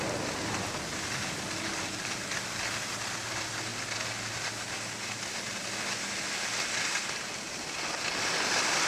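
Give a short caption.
Skis hissing and scraping over packed snow on a downhill run.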